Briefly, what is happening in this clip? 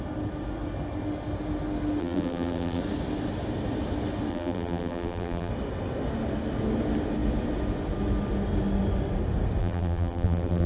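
RER B MI79 electric train pulling out of the station: its traction motors whine in shifting tones while the wheels rumble on the rails. The rumble grows loudest as the cars pass.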